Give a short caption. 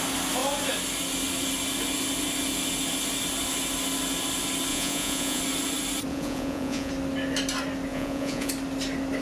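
Research ship's deck winch and tuggers hauling a rosette water sampler aboard.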